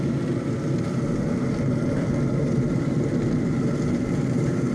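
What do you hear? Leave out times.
A pellet smoker grill's draft fan running with a steady hum and a faint whine.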